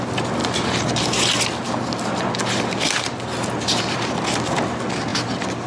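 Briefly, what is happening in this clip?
Paper banknotes being counted out by hand and laid onto a counter: irregular crisp rustles and flicks of the bills. A low steady hum runs underneath.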